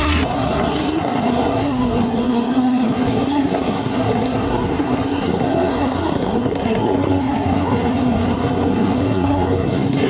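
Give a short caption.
Big-block Ford Bronco mud truck's V8 engine running hard and revving as it churns through deep mud and water, with splashing and spray.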